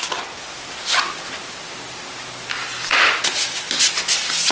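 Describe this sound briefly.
A deck of tarot cards shuffled by hand: quick runs of crisp card flicks and slaps.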